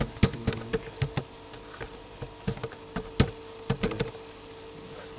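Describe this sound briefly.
Typing on a computer keyboard: bursts of rapid keystrokes with short pauses between them, over a faint steady hum.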